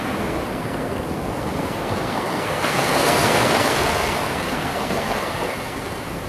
Imowzod, Ponso no Tao - In the beach
sound of the waves, In the beach
Zoom H2n MS +XY
Lanyu Township, Taitung County, Taiwan, 29 October 2014, 17:04